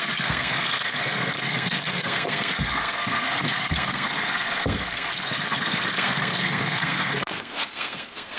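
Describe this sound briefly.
Stiff brush scrubbing a leather boot with saddle soap.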